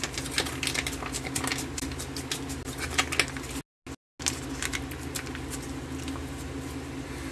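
Plastic ration pouch of cheese spread being kneaded by hand: soft crinkling and clicking, busiest in the first half, over a steady low hum. The sound cuts out for a moment about four seconds in.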